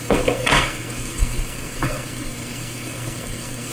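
Meat sizzling steadily on the grill plate of an electric hot pot and grill, with a few short sharp sounds in the first second, the loudest just before the one-second mark.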